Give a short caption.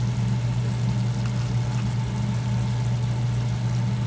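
Wooden spoon stirring a stainless steel pan of simmering hilsa mustard curry, knocking sharply against the pan a few times, over a steady low hum.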